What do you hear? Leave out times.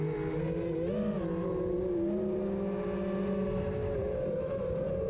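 Diatone Crusader GT2017 FPV quadcopter's brushless motors and propellers whining, heard close up from a camera mounted on the frame. The pitch holds fairly steady.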